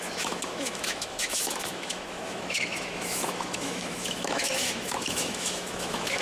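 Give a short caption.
A tennis rally on a hard court: a string of sharp racket strikes and ball bounces.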